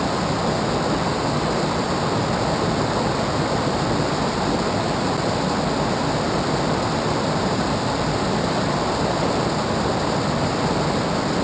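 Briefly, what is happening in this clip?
A fast, rocky river rushing over rapids: a steady, unbroken rush of white water.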